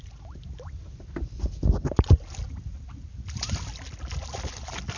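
Hooked speckled trout thrashing at the surface of shallow water, splashing hard in the second half. A few loud knocks about two seconds in, over a steady low rumble.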